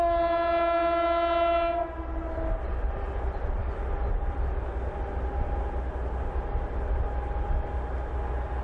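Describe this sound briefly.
A 2M62U twin-section diesel freight locomotive, its two-stroke diesel engines running with a steady low rumble that grows louder as it approaches.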